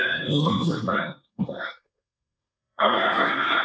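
A man's voice speaking into a microphone in short phrases, with a silent pause of about a second just after the middle.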